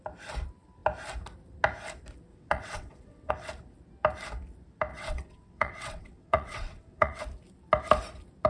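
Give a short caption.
Chef's knife slicing a rolled thin egg omelette into fine strips on an end-grain wooden cutting board.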